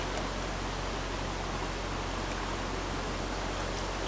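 Stream water rushing steadily over a shallow, rocky riffle.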